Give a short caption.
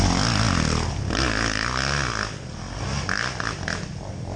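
Dirt bike engine revved in repeated short throttle blips.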